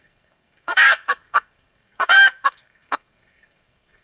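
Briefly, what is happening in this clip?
Junglefowl hen calling over and over.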